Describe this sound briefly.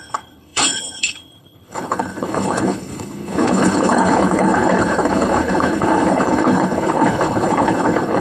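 A few sharp, ringing hammer blows on steel as a bearing is tapped onto a shaft in a rotavator's side gear case.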